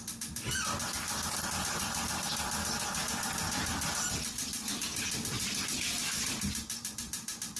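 A steady mechanical rattle of rapid, even clicks, about eight a second. For a few seconds near the start a rushing noise runs under it.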